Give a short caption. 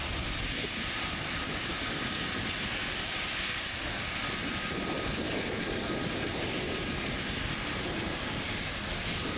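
Boeing CH-47 Chinook tandem-rotor helicopter running on the ground as it warms up, its twin turboshaft engines and two rotors turning, making a steady, loud noise.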